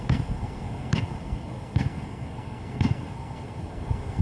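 Basketball bounced on asphalt: four dribbles about a second apart, then a fainter one near the end, over low wind rumble.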